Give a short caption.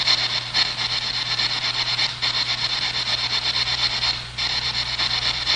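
Spirit box sweeping through radio stations: a steady hiss of static chopped into fast, regular pulses, over a low steady hum.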